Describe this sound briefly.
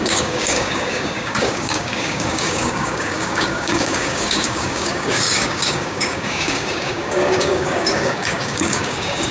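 Steel spoons clinking irregularly against steel bowls and plates, with sipping and eating sounds as sambhar is spooned up and drunk from a steel bowl.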